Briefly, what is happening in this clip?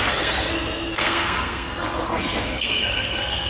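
Badminton rackets striking a shuttlecock in doubles rallies: sharp hits at irregular intervals throughout, echoing in a large sports hall over a steady background of voices.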